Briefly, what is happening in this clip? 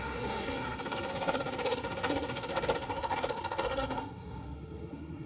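McNeilus rear-load garbage truck cycling its hydraulic packer through a hopper of brush, the engine running high with a pitched hydraulic whine.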